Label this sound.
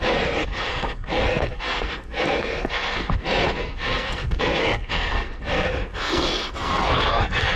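runner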